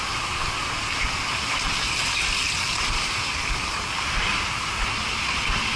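Steady trickle of water running over the rocks of a small brook, with soft footsteps on a paved path about every two-thirds of a second.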